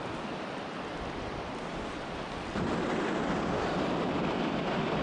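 River water rushing over rapids, with wind noise on the microphone; a little past halfway the rush becomes abruptly louder and fuller.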